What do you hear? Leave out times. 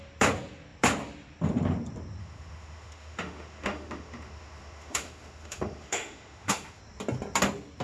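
A hatchet striking along a piece of scrap on the bench.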